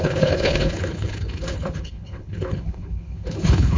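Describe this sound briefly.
Finches bathing in a hooded plastic bird bath: bursts of splashing and wing-flapping in shallow water, with droplets pattering against the clear plastic hood, coming and going throughout.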